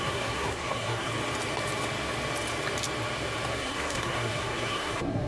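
Steady background hiss with a faint hum and a few light clicks; the hiss drops away suddenly about four and a half seconds in.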